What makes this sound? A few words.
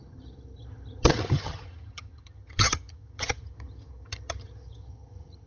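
shotgun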